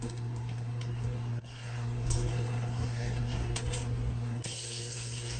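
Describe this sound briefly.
Whole spices sizzling in hot mustard oil in a metal kadai, with a metal spatula stirring and scraping against the pan.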